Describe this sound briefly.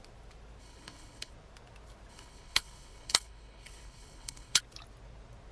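A few sharp plastic-and-glass clicks and taps as a small flavour bottle is pressed and twisted onto the neck of a glass liquor bottle.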